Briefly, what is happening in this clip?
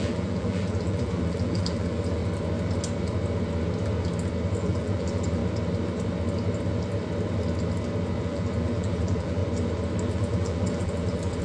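Kitchen tap running a thin, steady stream of water into a stainless steel sink, with faint scattered drips and splashes.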